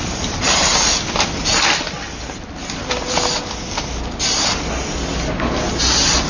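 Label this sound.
spray paint can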